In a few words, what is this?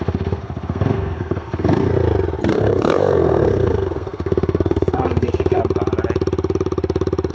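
motorcycle engine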